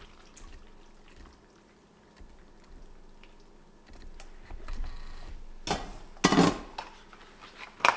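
Sauced bowtie pasta sliding wetly out of an upturned stainless steel Instant Pot inner pot into a serving dish, followed by a few sharp metal knocks from the pot, the loudest about six and a half seconds in.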